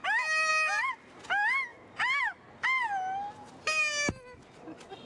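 A series of about seven shrill, nasal, honking cries of about half a second each. The first few hold one high pitch and the later ones rise and fall.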